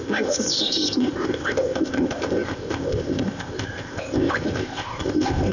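Grey francolins making faint, low, soft calls at irregular intervals. About half a second to a second in, another bird gives a few high, falling chirps.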